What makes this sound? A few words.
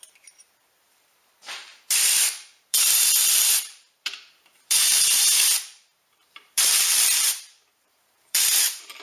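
electric ratchet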